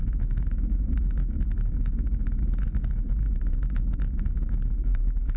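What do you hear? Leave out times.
Steady rumble of wind and road vibration picked up by a bicycle-mounted action camera riding over cracked asphalt, with constant small clicks and rattles from the rough surface.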